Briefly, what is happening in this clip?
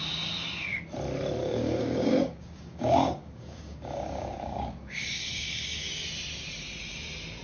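A man snoring in his sleep.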